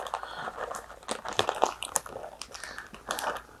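Plastic zip-top bag crinkling faintly as cooked rice and quinoa is shaken out of it onto a metal tray, with scattered small ticks and rustles.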